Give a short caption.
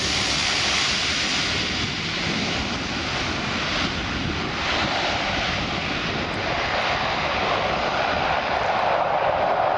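Twin turboprop engines of a Piper PA-31T Cheyenne II on approach, with a high whine that falls in pitch as the plane passes.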